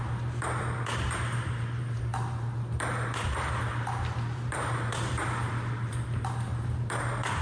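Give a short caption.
Table tennis ball being fed and smashed in a drill.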